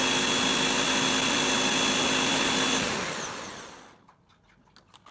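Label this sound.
blender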